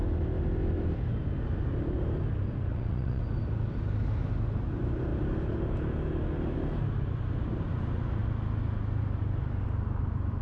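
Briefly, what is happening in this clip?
Honda PCX 125 scooter's single-cylinder engine running under way.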